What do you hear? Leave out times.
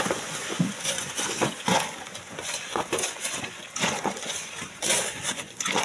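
Gravelly sand and stones crunching and scraping in irregular bursts, with sharp knocks now and then, as sand is dug and moved by hand.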